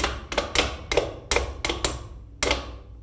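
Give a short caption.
Toy mallets knocking the wooden pegs of a pound-a-peg bench toy.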